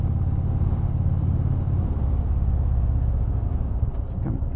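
Indian Super Chief Limited's air-cooled Thunderstroke V-twin running under way through a Rush exhaust, with steady wind noise over the microphone. The engine note shifts a little about two seconds in.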